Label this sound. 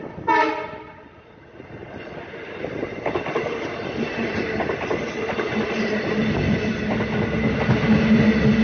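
passenger train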